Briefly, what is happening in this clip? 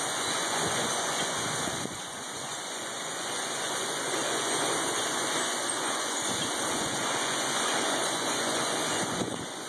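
Heavy rain pouring steadily, a dense unbroken hiss of a downpour falling on lawn and patio.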